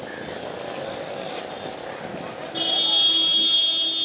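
Busy street traffic noise, then a vehicle horn sounding one long steady honk starting nearly three seconds in.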